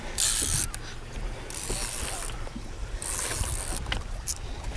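Fishing reel being wound while playing a hooked marlin: three short bursts of mechanical whirring, about a second apart, over a steady low rumble.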